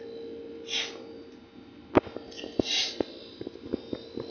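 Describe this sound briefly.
A steady hum.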